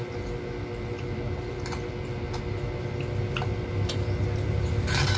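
Metal fork clicking lightly and scraping against a plastic food tray while twirling black bean noodles: scattered single clicks, then a short scrape about five seconds in.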